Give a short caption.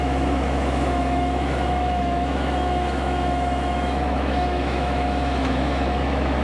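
Bobcat MT100 mini skid steer's engine running steadily under load while it powers a log-splitter attachment through oak rounds, with a high whine that wavers and fades out and back in a few times.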